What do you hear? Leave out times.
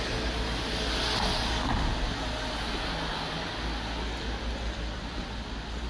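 Street traffic: a vehicle passes close by, its noise swelling and fading.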